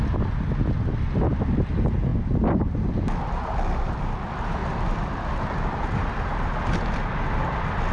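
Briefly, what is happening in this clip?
Wind buffeting the microphone of a camera on a moving bicycle.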